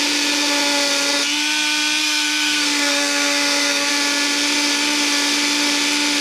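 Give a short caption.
Dremel rotary tool with a right-angle attachment and an abrasive cutoff wheel running at speed, grinding a flat spot into a brushless motor's metal shaft for the collet's set screws. It makes a steady whine over a grinding hiss, shifting slightly in pitch a few times as the wheel bears on the shaft.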